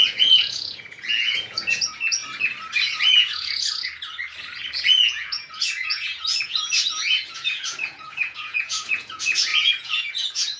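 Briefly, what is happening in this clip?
A flock of cockatiels chattering: a dense, unbroken mass of chirps and squawks from many birds at once.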